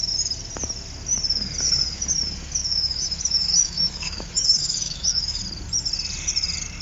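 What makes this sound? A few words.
chirping animal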